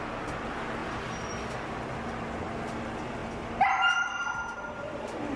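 A husky gives a sudden loud, high yelping cry about three and a half seconds in, rising in pitch and fading over about a second, followed by a shorter, lower whine. Under it runs a steady rushing noise from the pet-wash station's hose.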